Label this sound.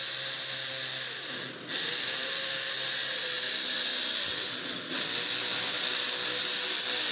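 hammer drill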